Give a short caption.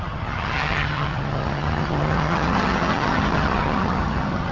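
A small hatchback's engine revving hard, its pitch rising and falling again and again with gear changes and corners, over tyre and road noise.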